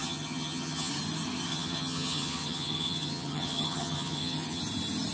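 Oxy-fuel cutting torch running steadily as it cuts through steel plate, an even hiss, with a low hum underneath.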